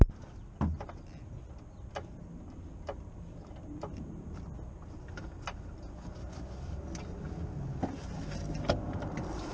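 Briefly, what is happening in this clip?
Metal clicks and clunks from a trolley jack being worked under the gearbox.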